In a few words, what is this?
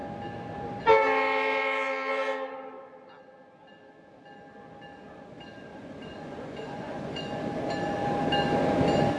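train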